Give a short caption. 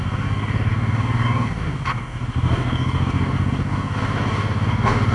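A motor vehicle's engine running at low revs.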